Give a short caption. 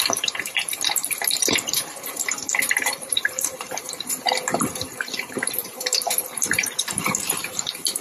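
Potato-flour-coated chicken pieces deep-frying in hot oil in a pot: a dense, irregular crackling and popping.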